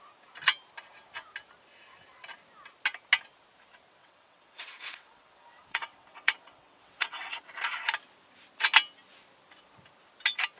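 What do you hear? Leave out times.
Scattered light clinks and knocks, like utensils or cookware being handled.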